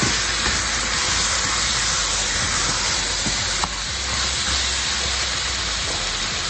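Raw chicken pieces sizzling in hot oil with potato, carrot and onion in a pressure cooker pot as they are stirred with a spatula: a steady hiss.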